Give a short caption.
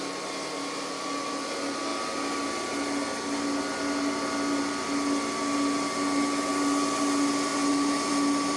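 REMA DMLK 30 table circular saw running with no load, its blade spinning freely with a steady hum and a whine.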